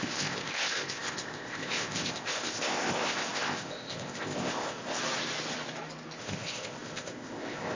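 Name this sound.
card sleeves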